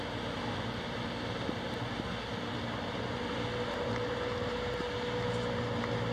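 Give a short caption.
Steady engine drone of a passing shrimp boat, a butterfly-net skimmer trawler.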